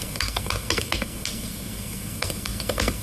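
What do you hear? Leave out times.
Typing on a laptop keyboard: quick, uneven keystroke clicks in runs.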